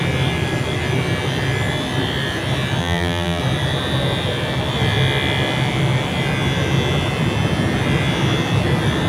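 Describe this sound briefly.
Cordless electric hair clippers running with a steady buzz while they cut short hair.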